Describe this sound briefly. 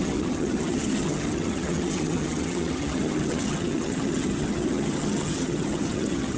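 Shallow rocky river rushing steadily over stones, a continuous loud water noise.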